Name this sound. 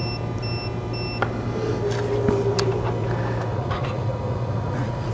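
laser level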